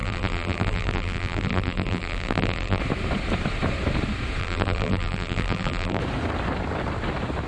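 Wind rushing over the camera microphone on a Honda NC750X motorcycle riding at road speed, a steady low rumble of wind and road noise.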